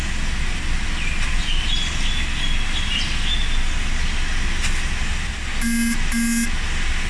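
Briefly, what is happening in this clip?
Steady low rumble of a car idling, heard from inside the cabin.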